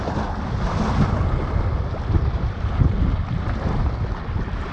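Strong wind buffeting the action camera's microphone: a steady, rumbling noise that swells and eases with the gusts.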